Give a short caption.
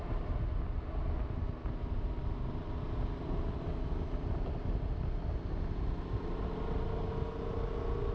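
Yamaha motorcycle engine running at a steady road speed in fourth gear, heard from the rider's position under heavy wind rumble. The engine note rises and falls gently a few times.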